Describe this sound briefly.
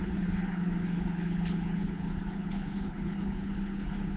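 Steady low machine hum with an even hiss underneath and a few faint ticks.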